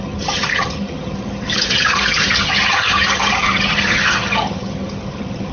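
Hot water poured from a stainless steel saucepan into a glass baking dish, a steady splashing pour lasting about three seconds, starting about one and a half seconds in.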